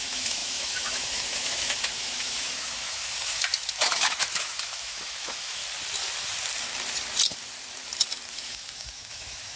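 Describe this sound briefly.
Burning lump charcoal tipped from a metal chimney starter into a hollowed watermelon.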